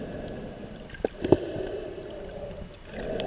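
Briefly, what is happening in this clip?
Muffled underwater sound through a waterproof GoPro housing.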